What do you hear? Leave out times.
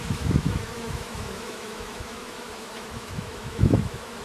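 A swarm of honeybees buzzing steadily as they fly around hive entrances.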